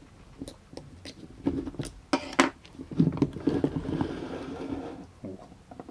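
Plastic clicks and snaps as the angle grinder's housing seam is pried open with a small screwdriver, then a scraping rustle about halfway through as the gear head and armature are slid out of the motor housing.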